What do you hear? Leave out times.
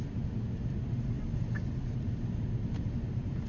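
Steady low rumble inside the cabin of an Airbus A350-900 on descent: its Rolls-Royce Trent XWB engines and the airflow over the fuselage.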